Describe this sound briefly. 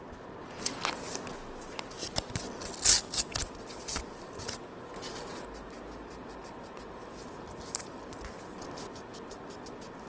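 A nail buffer block rubbed over natural fingernails in quick short strokes, a soft rasping scratch, sanding the nail surface as preparation for builder gel.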